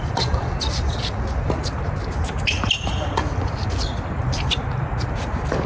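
Tennis serve on an outdoor hard court: a ball bounced on the court, then a sharp pop of the racket striking the ball about two and a half seconds in, with a short squeak alongside it.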